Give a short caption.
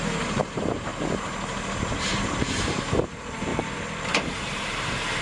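Case 1085B Cruz Air wheel excavator's Detroit six-cylinder turbo diesel running steadily as the machine moves, its pitch shifting a few times.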